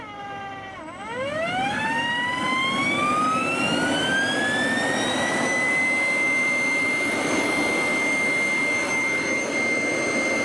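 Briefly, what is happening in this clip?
Side channel blower's impeller screaming as a variable frequency drive sets its speed, with the pitch following the drive frequency.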